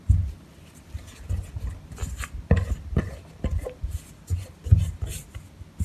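A spatula scraping and pressing stiff biscuit dough against the side of a bowl, in short, irregular strokes with a few dull knocks, as added flour and sugar are worked in to firm up the dough.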